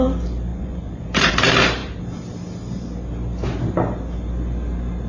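The last sung note of a child's unaccompanied nasheed cuts off, then a pair of short, loud knocks or scrapes about one and a half seconds in and two fainter ones around four seconds, over a low steady hum.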